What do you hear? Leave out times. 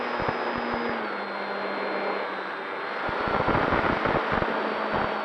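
Electric motor and propeller of a Durafly Tundra RC plane, heard from a camera on the plane itself, whining steadily at high throttle with wind buffeting the microphone.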